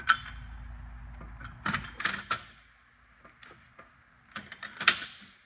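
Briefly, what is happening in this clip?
Light clicks and knocks of metal parts and a welding magnet being moved and set down on a steel welding table, about a dozen spread unevenly.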